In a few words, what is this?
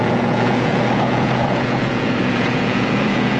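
snowmobile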